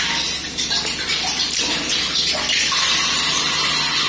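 Water running steadily, starting suddenly and cutting off about five seconds later, with a few small clicks on top.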